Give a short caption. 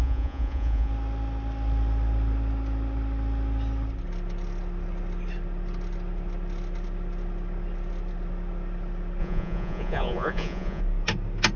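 Diesel engine of a Bobcat T66 compact track loader running under hydraulic load, heard inside the cab, while it is worked to free it from tangled tree branches.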